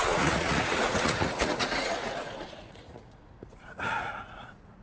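Motorcycle sliding on its side across the asphalt after a crash: loud metal scraping and clattering that dies away about two and a half seconds in. A brief pitched sound follows about four seconds in.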